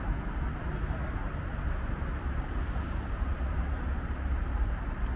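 Steady street traffic noise from a busy road: an even, continuous low rumble with no single standout event.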